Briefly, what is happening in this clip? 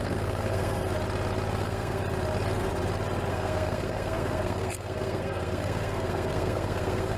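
Skid steer loader's engine running steadily, heard from inside the operator's cab while the machine works its grapple bucket.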